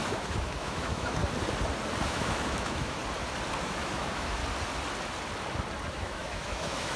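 Sea surf washing steadily onto a sandy beach, with wind buffeting the microphone in a low, gusty rumble.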